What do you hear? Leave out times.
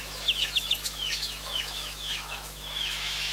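Birds chirping: many short high chirps, each falling in pitch, in quick succession.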